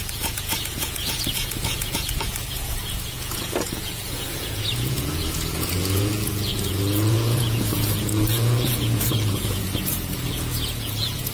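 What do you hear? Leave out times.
Kitchen knife chopping fresh herbs on a wooden cutting board: quick, irregular taps.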